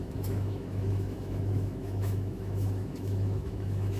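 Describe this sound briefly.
A small knife scraping and cutting soft shortcrust dough along the edge of a metal tart ring, trimming off the overhang in short, scratchy strokes.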